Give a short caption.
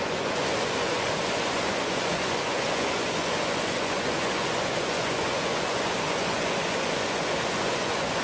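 River water rushing steadily over shallow rocky rapids, a dense unbroken rush.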